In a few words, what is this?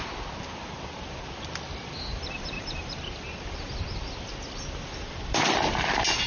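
handgun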